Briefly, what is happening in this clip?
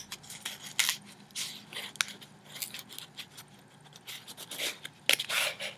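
A small paper pencil-topper prize being handled and fitted onto a pencil through its slits.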